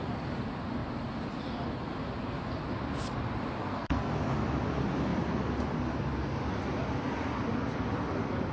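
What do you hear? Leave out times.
Steady, loud background rumble and hiss of ambient noise, like distant traffic or building ventilation.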